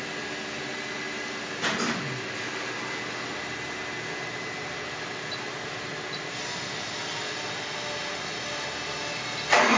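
Steady hum of dyno-cell equipment with a few steady tones, and a brief louder noise about a second in. Near the end the starter is engaged and the Ford 427 SOHC Cammer V8 cranks over and fires with a sudden, much louder sound.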